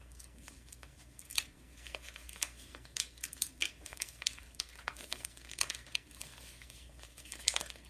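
Sealed trading-card pack wrapper crinkling and crackling as hands slowly pull it open: a run of faint, irregular crackles, loudest near the end.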